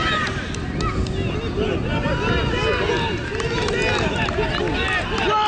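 Several voices at a rugby match shouting and calling out across the field, overlapping one another, with a louder shout near the end.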